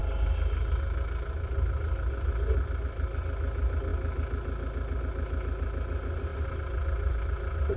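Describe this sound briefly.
A 300Tdi Land Rover Discovery's turbodiesel engine running at low revs as the truck crawls down a rough, rutted lane. There is a heavy low rumble throughout, and a few knocks from the truck working over the ground.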